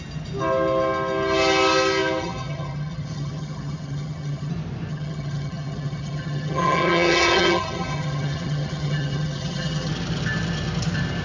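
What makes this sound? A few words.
freight train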